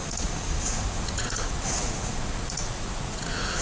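Computer mouse clicks: three pairs of faint clicks about a second apart, over a steady low background hum.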